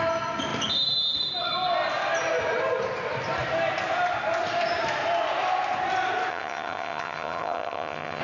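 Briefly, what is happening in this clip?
Sounds of an indoor basketball game: a ball bouncing on a hardwood court among sneaker squeaks and players' voices calling out, echoing in a large gym.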